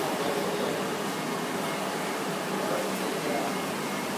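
UV curing conveyor dryer running: a steady rush of air from its cooling fans with a faint low hum.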